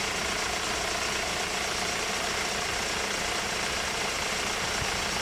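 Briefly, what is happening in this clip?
Car engines idling under a steady hiss.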